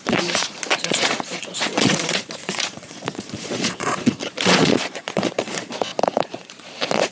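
Handling noise on the hand-held recording device: irregular knocks, rubs and rustles close to the microphone.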